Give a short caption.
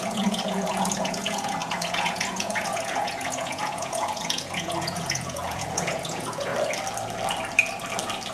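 Water trickling and splashing steadily from a small wall fountain into its shell-shaped stone basin.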